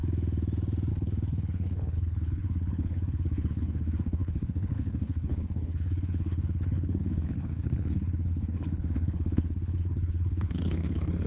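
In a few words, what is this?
dirt bike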